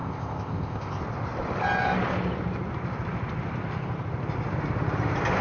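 Motorcycle engine and road noise while riding, with a short vehicle horn toot about one and a half seconds in. A louder rush of road noise builds near the end.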